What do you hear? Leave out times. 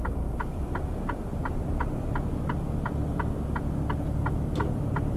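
Cab interior of a Mercedes-Benz Actros 1848 truck at motorway speed: a steady low drone of its inline-six diesel engine with road noise.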